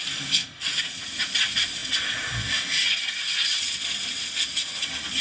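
Compressed air hissing from an air-hose blow gun as it blows dust out of an electric fireplace insert, in short bursts at first and then a longer, steadier blast.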